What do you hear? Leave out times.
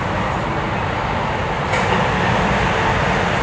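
Outdoor ambience of a steady, distant vehicle rumble.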